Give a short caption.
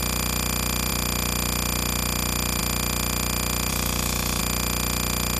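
A loud, steady machine-like drone that does not change at all.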